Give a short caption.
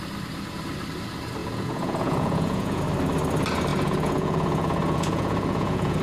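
Electric grinding mill switched on and running with a steady motor hum as powder is fed into its funnel.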